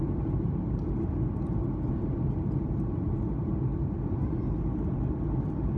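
Steady cabin roar of a Boeing 737 airliner in descent, heard from a seat beside the wing: jet engine and rushing airflow noise, an even low rumble.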